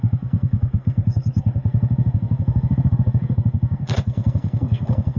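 Motorcycle engine idling with an even, rapid chugging beat. There is one sharp click about three and a half seconds in.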